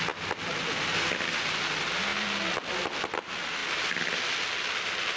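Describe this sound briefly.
Fireworks exploding.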